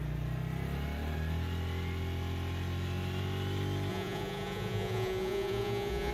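Bighorn Power Max 30 UTV's 450cc fuel-injected engine running under way. Its note climbs steadily from about half a second in as the machine speeds up, then holds near the end.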